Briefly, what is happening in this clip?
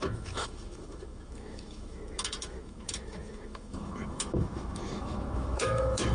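Sporadic metal clicks and knocks from hand tools and brake parts being handled at a car's front brake.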